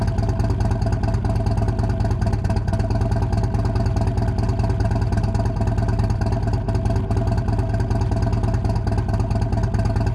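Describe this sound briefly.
Harley-Davidson Road King Special's Milwaukee-Eight 107 V-twin.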